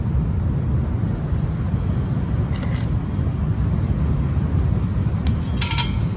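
Steady wind rumble on the microphone, with a few light clicks and a brief ringing tap near the end as small sticks of wood are dropped into a lit stainless steel wood-burning fire pit.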